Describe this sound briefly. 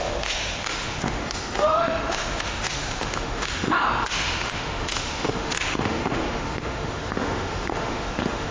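Step team stepping: a rapid, continuous rhythm of foot stomps and hand claps.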